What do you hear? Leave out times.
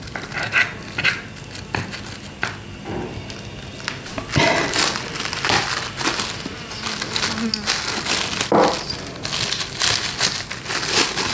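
Plastic cling wrap crinkling and rustling as it is folded over and pressed onto rice packed in an empty Spam can.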